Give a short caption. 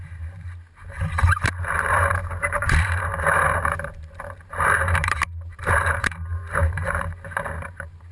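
Rustling and handling noise on a marker-mounted camera as the player shifts about.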